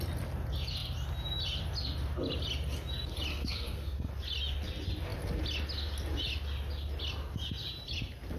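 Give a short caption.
Small birds chirping again and again in short, high calls, over a low steady rumble.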